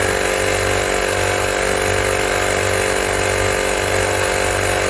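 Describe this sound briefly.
GOOLOO GT150 portable tire inflator's compressor running steadily, pumping a low car tire up toward its 32 psi preset.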